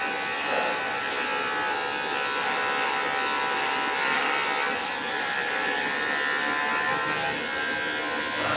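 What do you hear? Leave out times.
Handheld electric hair clipper buzzing steadily as it shaves the hair at the nape of the neck.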